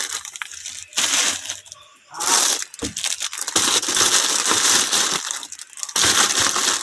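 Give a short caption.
Plastic-wrapped packs of Pancit Canton instant noodles crinkling and rustling as they are handled and shifted, in irregular stretches broken by short pauses.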